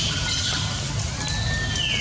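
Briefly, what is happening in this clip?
Birds chirping in scattered short calls.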